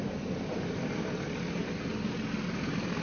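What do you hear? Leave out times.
Nilgiri Mountain Railway toy train running along the track, heard from inside the carriage as a steady rumble.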